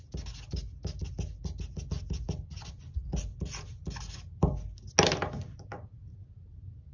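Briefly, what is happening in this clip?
Black permanent marker writing by hand on paper, many short scratchy strokes as the letters are drawn.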